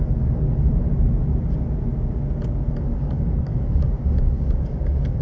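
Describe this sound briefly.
Inside a car moving at low speed.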